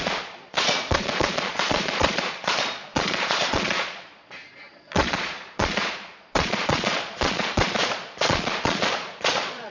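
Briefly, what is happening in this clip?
Handgun shots fired in fast strings during practical pistol shooting stages, each shot sharp with a short echo, broken by brief pauses.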